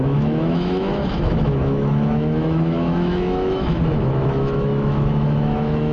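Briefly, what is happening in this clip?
Race car engine heard from inside the car, accelerating hard up through the gears.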